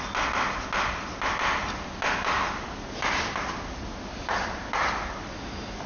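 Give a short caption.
Chalk tapping and scratching on a chalkboard as lines and letters are drawn: irregular clusters of sharp taps.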